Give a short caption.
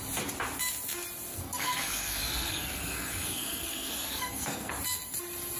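CNC laser cutter cutting 15 mm steel plate: a steady hiss of assist gas from the cutting head.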